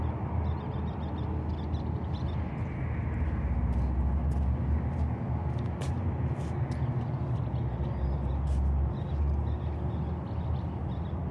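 Outdoor background: a steady low rumble that swells twice, around three and a half and eight and a half seconds in, with faint bird calls over it.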